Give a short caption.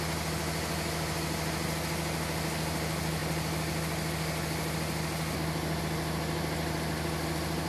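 Large sawmill log saw running steadily while sawing a trembesi (rain tree) log into slabs: a loud, even machine hum under a hiss.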